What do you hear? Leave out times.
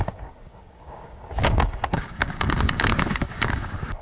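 A mountain bike ridden fast down a rough trail, heard from a camera mounted on the bike: wind rumbles on the microphone while the bike and tyres rattle and knock.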